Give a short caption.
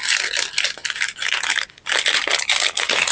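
Plastic packaging crinkling as a strip of small sealed bags of diamond-painting drills is handled and slid into a clear plastic bag.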